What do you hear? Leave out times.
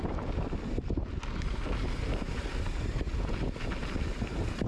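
Wind buffeting an action camera's microphone while riding a mountain bike fast down a dirt trail, mixed with the rumble of the knobby tyres on the dirt.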